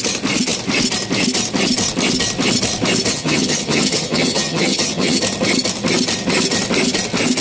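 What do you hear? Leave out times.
Old 22 HP stationary diesel oil engine running, with an even, repeating beat of its firing strokes.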